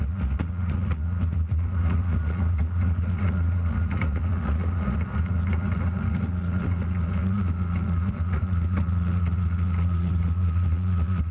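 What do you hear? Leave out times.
Engine of a J Hydro racing hydroplane's outboard running at a steady high pitch throughout, heard from on board. Under it is a constant rush of wind and water.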